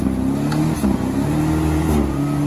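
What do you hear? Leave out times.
Modified UAZ 4x4's engine revving hard under load as it crawls through deep mud.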